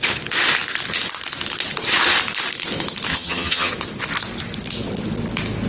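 Crisp pan-fried lahmacun being folded and torn by hand, the thin crust crackling and crunching in quick, irregular snaps that are busiest in the first half and thin out toward the end; the crackle is the sign of a crisp, well-fried crust.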